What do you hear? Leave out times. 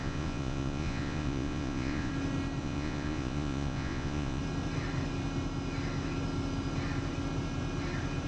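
Offshore crane's engine and hydraulics running with a steady drone, heard inside the operator's cab.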